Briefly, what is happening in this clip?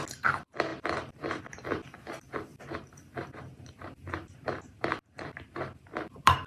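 Chewing of wet chalk coated in chalk paste.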